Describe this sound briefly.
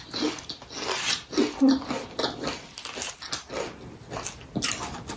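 Close-up eating sounds: potato chips crunched and chewed.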